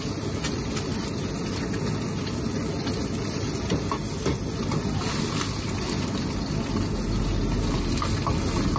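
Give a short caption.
Stir-frying in a wok over a gas flame: a steady sizzle of food in hot oil, with the metal ladle knocking and scraping against the wok again and again.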